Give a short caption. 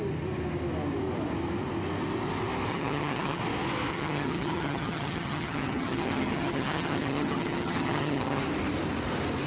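A field of dirt-track modified race cars at racing speed, many V8 engines running at once in a loud, steady din. Their pitches waver up and down as the cars rev on and off through the turns.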